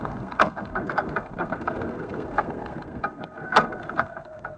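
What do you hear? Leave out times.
S12X Vita Monster electric mobility scooter driving over rough ground: a steady motor whine under a dense crackle of sharp clicks and rattles from the wheels and frame.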